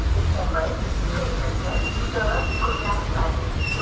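Steady low rumble in a passenger train coach, with people talking in the background. A thin steady high tone comes in about halfway through.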